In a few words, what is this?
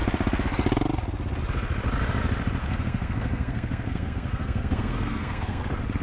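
motorcycle engine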